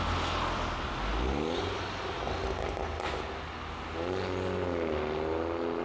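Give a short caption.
Several cars accelerating past on a city street, one after another. Their engine notes rise and fall in pitch as they rev.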